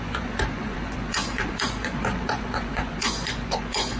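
Metal spoon clinking and scraping against a ceramic bowl while sugar is stirred into mashed muskmelon: irregular sharp clicks, a few a second, louder from about a second in.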